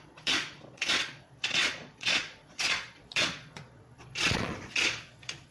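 A hand-turned salt mill grinding salt over a pan of onions. It gives about ten short rasping grinds, roughly two a second, with a brief pause past the middle.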